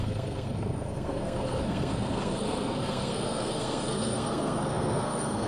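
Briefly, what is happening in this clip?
A steady low engine drone that grows gradually louder, as if drawing nearer.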